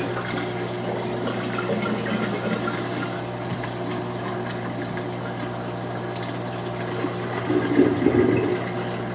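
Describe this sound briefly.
Aquarium water running and gurgling over a steady low hum.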